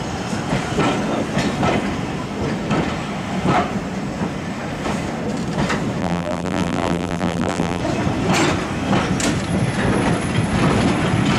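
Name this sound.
steam train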